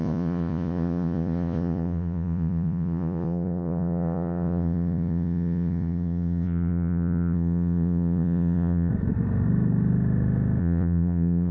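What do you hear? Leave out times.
Indian Super Chief V-twin engine running on the move, its note rising and falling with the throttle through the bends.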